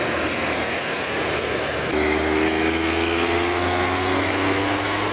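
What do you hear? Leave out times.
Passing road traffic: a truck laden with logs and motorcycles going by close.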